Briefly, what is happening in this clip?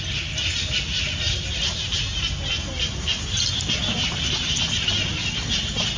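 Outdoor ambience: a steady, high, rapidly pulsing buzz over a low rumble.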